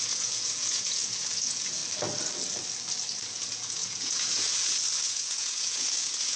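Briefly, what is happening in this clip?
Sliced shallots and garlic sizzling steadily in hot oil in a wok as they begin to sauté.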